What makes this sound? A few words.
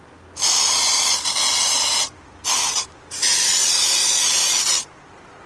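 aerosol spray can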